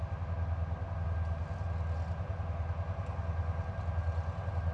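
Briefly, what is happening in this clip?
Diesel-electric locomotives of a TasRail coal train, 2054 and 2051, running as the train approaches slowly to stop.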